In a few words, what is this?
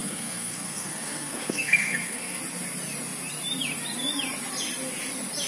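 birds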